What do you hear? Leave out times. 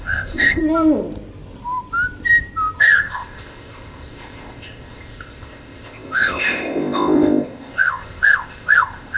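Hill myna whistling and calling.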